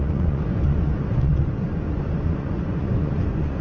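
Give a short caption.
Steady low rumble of the vehicle's engine and road noise, heard from inside the cabin while driving slowly in town traffic.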